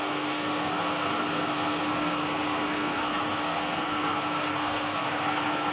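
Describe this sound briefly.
CNC lathe turning a metal workpiece under flood coolant. The spindle drive runs with a constant low tone under a steady wash of coolant spray and cutting noise.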